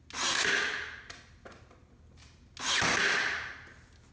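Cordless brad nailer firing twice, about two and a half seconds apart, driving 1¼-inch brads into a wooden board. Each shot is a sharp crack with a rush of noise that fades over about half a second.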